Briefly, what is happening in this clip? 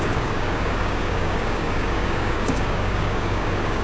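Steady background hiss with a few light computer-keyboard keystroke clicks.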